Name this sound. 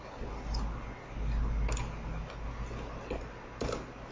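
computer keyboard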